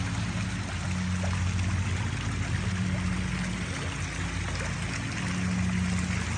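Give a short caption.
Pool water features running: deck jets and a bubbler splashing into the pool, a steady trickling and pouring of water. Under it runs a steady low hum.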